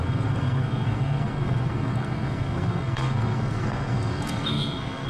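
Steady low rumble of a gas stove burner under a pot of water heating on a lowered flame, with one sharp click about three seconds in.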